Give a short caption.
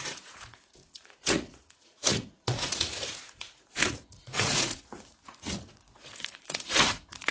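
Hands kneading, pressing and stretching a large lump of beaded clay slime, giving a quick, irregular run of sticky squishes and sharp pops.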